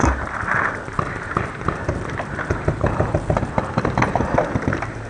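A paintball marker fires a quick burst of about six shots, roughly ten a second, right at the start. Then come faint, scattered pops and ticks across the field.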